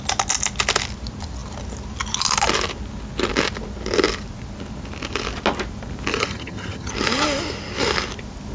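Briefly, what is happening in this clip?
A crisp tortilla chip being bitten and chewed.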